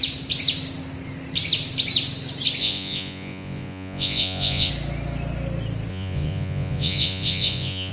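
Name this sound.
chirping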